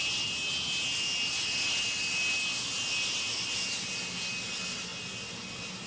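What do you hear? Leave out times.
Aermacchi MB-339 jet trainers' Rolls-Royce Viper turbojets running at taxi power: a loud steady high whine over a rushing hiss.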